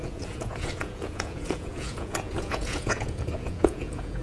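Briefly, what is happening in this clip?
Close-miked eating: a man chewing and biting mouthfuls of rice and curry eaten by hand, with crunches and many short sharp mouth clicks.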